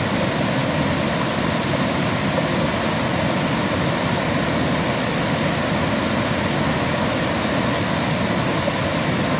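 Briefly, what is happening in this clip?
Water pouring over a dam's overflow in a steady, unbroken rush.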